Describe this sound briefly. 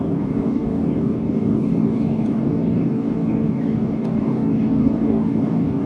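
Cabin noise on the upper deck of a Boeing 747-400 taxiing at low thrust: a steady drone from its General Electric CF6-80C2 turbofans, with a few held low tones and a low rumble.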